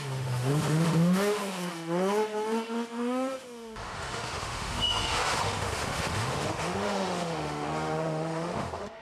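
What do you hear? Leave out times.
Rally cars driven hard, one after another: each engine revs high with its pitch climbing through a gear and dropping at the shift, again and again. The sound changes abruptly several times as one car gives way to the next.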